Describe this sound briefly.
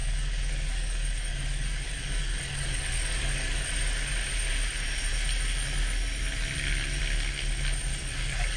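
Helicopter turbine and rotor running steadily, heard from inside the cabin with the side door open.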